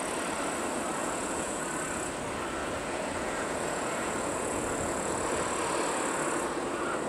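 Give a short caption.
Jet engines of a Boeing 737-800 airliner at taxi power, a steady rushing drone.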